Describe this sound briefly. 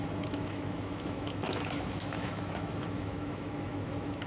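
Parcels wrapped in paper and plastic tape being handled on a tiled floor.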